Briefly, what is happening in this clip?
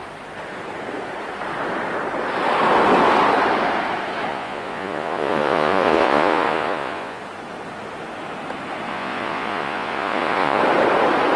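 Small waves washing up onto a sandy beach.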